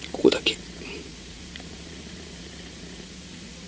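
A short, soft voice sound, like a breath or a quiet murmur, about half a second in, over a faint steady low hum.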